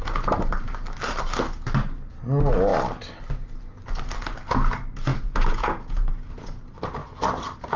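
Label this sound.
card pack wrapper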